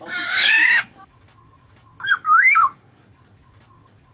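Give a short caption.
Kepodang (black-naped oriole) calling on a lure recording.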